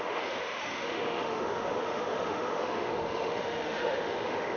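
Acetylene torch flame burning with a steady hiss, played into a crucible to melt sterling silver.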